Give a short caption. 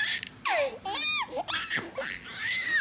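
A toddler squealing and giggling while being tickled: several short, high-pitched cries that swoop up and down.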